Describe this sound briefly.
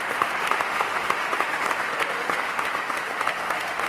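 Audience and choir applauding, a dense patter of clapping that slowly fades away.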